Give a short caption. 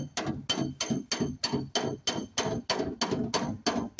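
Dent repair on a Tata Manza's steel front fender.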